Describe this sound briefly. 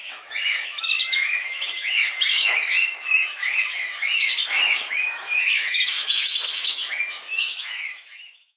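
Budgerigar (Melopsittacus undulatus) chatter.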